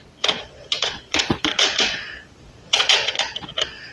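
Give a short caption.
Plastic Lego bricks clicking and tapping in an irregular run as a hand moves the crossing gate arm of a Lego model.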